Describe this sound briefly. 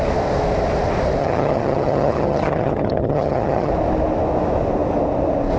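Yamaha R6 sportbike's inline-four engine at highway speed, heard over heavy wind rush on the mounted camera.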